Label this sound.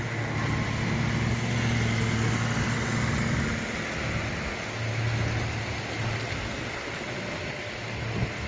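tractor engine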